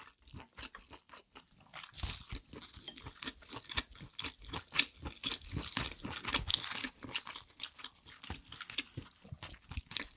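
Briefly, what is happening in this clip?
Close-miked chewing and wet mouth clicks of eating soy-sauce marinated crab and rice.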